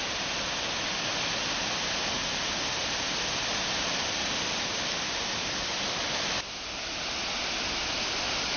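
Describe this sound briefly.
Rain-swollen stream rushing as whitewater through a rocky gorge, a steady loud rush of water.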